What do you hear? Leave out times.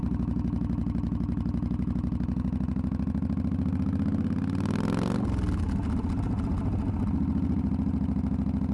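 Yamaha V Star 1300's V-twin exhaust running steadily as the motorcycle rides, heard close to the exhaust.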